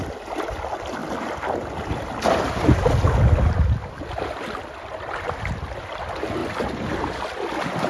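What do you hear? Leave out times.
Shallow river water splashing and sloshing as an arm gropes through the water inside a bamboo polo fish trap, feeling for trapped catfish.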